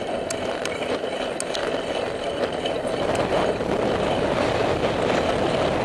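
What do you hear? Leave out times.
Steady rushing noise of a bicycle rolling along a paved path, tyres and passing air, with scattered light clicks and rattles.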